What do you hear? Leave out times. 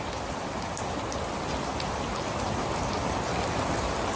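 Rain falling: a steady hiss sprinkled with sharp drop ticks, slowly growing louder.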